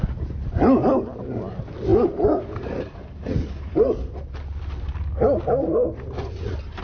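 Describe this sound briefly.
A black-and-tan Rottweiler-type dog barking repeatedly in short, irregular clusters.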